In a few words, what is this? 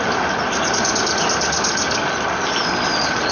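hummingbird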